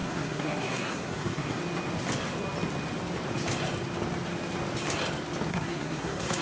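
Bobst folder-gluer running: a steady mechanical hum of belts and rollers, with a sharp clack about every one and a half seconds.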